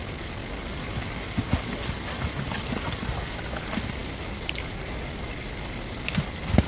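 Horse's hooves thudding on soft arena dirt in irregular bursts as it moves and turns, starting about one and a half seconds in and picking up again with a few louder thuds near the end.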